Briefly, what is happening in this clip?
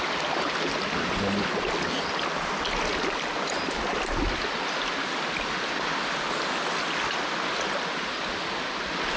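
A river running steadily, its water rushing at low summer level.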